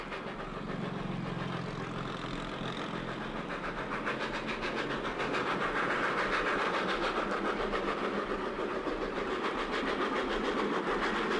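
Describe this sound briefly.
Southern Railway 'N' class 2-6-0 steam locomotive No. 31840, a two-cylinder engine, working hard up a 1 in 37 gradient with a train, its exhaust beats echoing. It grows steadily louder as it approaches.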